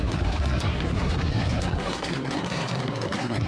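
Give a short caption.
Starship SN8's three Raptor rocket engines firing in ascent.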